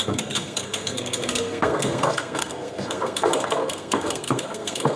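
Tecball foosball table in play: a rapid, uneven run of sharp plastic clicks and knocks from the ball, figures and rods, with a few harder knocks standing out.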